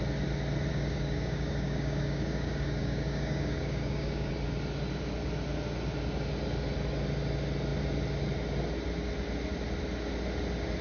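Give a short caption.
A running machine gives a steady hum with several held tones over a constant noise.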